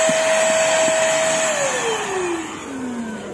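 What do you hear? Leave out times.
Handheld vacuum cleaner switched on, its motor whine climbing quickly to a steady high pitch, with a few light ticks as it picks up paper scraps.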